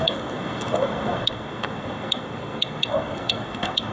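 Radalert Inspector Geiger counter clicking at irregular intervals, about eight sharp clicks, each one a detected radiation count, as it measures a rain-soaked filter swipe.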